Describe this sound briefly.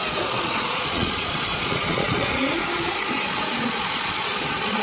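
Angle grinder with a hoof-trimming disc running against a cow's hoof: a steady high motor whine over a continuous grinding hiss.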